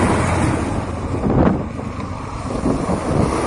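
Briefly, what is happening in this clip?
Wind buffeting the microphone of a camera held on a moving Suzuki scooter, with the scooter's small engine and road noise running underneath.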